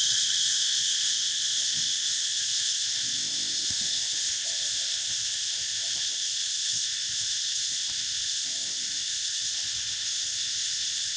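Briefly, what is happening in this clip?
Steady, loud, high-pitched insect chorus droning without a break.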